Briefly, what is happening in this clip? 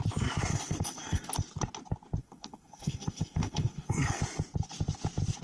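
A long run of irregular clicks, taps and knocks, with a few short lulls.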